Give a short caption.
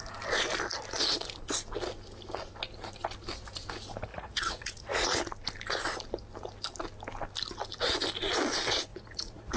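Close-miked biting and chewing of braised beef on the bone: a quick, irregular run of wet bites, tearing and mouth noises one after another.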